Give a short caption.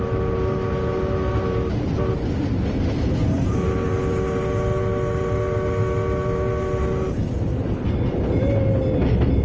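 The park ride train's horn blowing a chord of several notes: a long blast, a short toot.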